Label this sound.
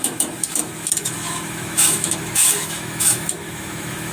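ladle on pot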